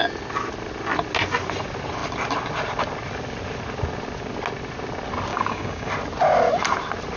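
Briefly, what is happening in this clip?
A litter of Snowshoe Siamese kittens jostling and nursing.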